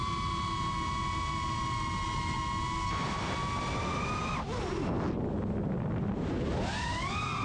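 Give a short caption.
FPV racing quadcopter's brushless motors whining at a steady high pitch over a rush of air.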